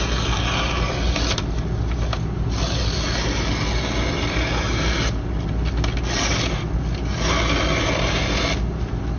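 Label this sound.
knife blade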